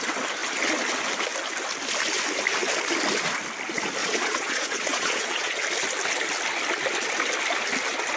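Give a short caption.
Shallow stream rushing over a stony bed in a steady, even wash.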